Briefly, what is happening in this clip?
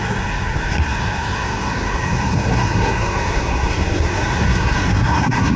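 A steady motor hum with several held tones.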